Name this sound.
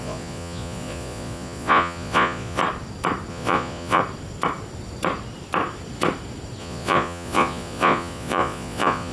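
striking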